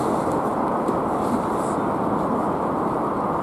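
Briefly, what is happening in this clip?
A steady, even rushing noise that holds the same level throughout, with no clear engine or motor tone in it.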